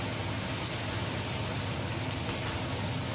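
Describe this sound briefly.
Tofu and egg sizzling in chili sambal in a stainless steel wok while a metal spatula stirs and scrapes against the pan, with scattered clicks as it taps the metal.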